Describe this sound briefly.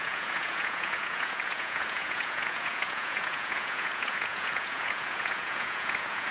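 Large concert audience applauding, a dense, steady clapping that holds at one level throughout.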